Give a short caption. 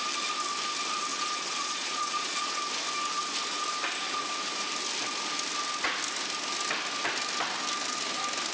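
Petratto folder-gluer running, a steady loud machine noise from its rollers and carrier belts with a constant high whine.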